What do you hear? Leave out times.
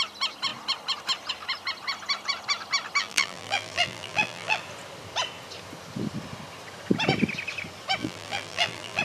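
Black-necked stilts calling.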